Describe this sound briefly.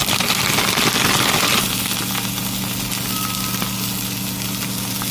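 Cabbage-and-egg pizza base sizzling in a frying pan on the stove.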